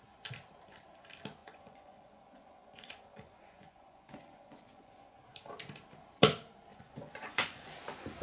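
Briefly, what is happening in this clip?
Plastic Lego bricks clicking and tapping as they are handled and pressed together on a wooden tabletop: scattered small clicks.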